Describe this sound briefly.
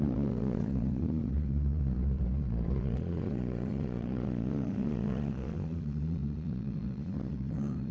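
ATV engines running and revving in thick mud, a loud low engine sound that rises and falls in pitch as the riders work the throttle.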